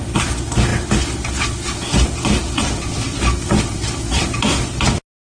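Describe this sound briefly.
Two wooden spatulas tossing and mixing a sticky dried-shrimp stir-fry in a nonstick wok: soft, irregular scrapes and clicks of wood against the pan.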